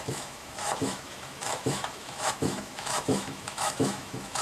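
Kitchen knife mincing garlic cloves on a plastic cutting board: a run of short, unevenly spaced taps of the blade against the board, about three a second.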